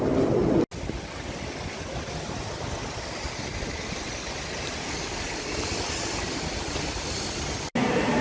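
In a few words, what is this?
subway train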